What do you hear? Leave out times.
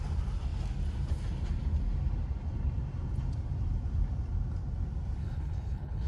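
Steady low rumble of a car driving slowly on wet pavement, heard from inside the cabin: engine and tyre noise.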